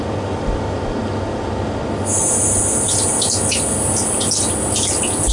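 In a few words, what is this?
water tap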